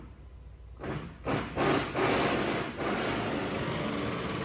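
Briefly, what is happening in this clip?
A power tool running in a few short bursts.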